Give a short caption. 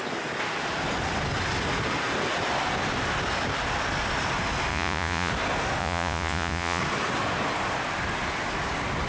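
Steady loud roar of jet airliner engines, with wind rumbling on the microphone.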